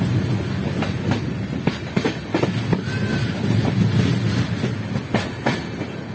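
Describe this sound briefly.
Coach wheels running over rail joints and points, heard close from the coach doorway.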